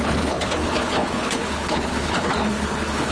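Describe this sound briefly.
Heavy diesel machinery working: a Shantui SD13 crawler bulldozer and a hydraulic excavator running together as a steady low drone, with frequent small clanks and knocks from steel tracks and pushed stones.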